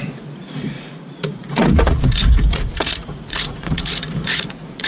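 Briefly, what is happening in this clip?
Ratchet wrench backing out a 12 mm bolt on the clutch slave cylinder.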